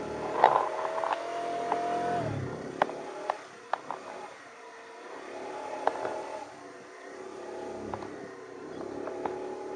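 Small scooter engine running as the scooter moves off. The engine note climbs over the first couple of seconds, then settles lower, with a few sharp clicks and rattles at intervals.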